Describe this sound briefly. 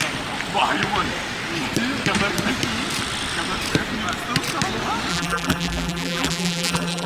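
A football being kicked and headed between players.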